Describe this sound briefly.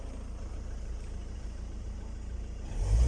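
Skoda Octavia 2.0 TDI (BMM) four-cylinder turbodiesel revved up and down repeatedly from idle: two revs early, a short lull near idle.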